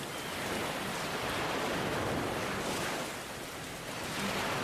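Ocean surf: a steady rush of waves that swells, eases a little past three seconds, and builds again near the end.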